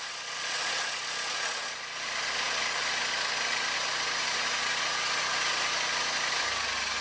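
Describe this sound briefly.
Lucas Mill portable sawmill's engine running steadily as the mill saws a large slab from a log.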